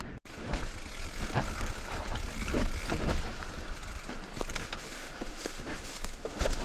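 Mountain bike riding down a dry dirt singletrack: knobby tyres crunching and crackling over dry leaves and bamboo debris, with many quick clicks and rattles from the bike over the bumps.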